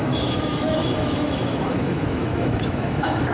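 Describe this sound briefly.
Steady low rumble of room noise in a crowded hall.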